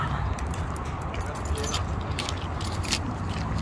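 Light, irregular jingling and clicking of small metal objects, over a low steady rumble.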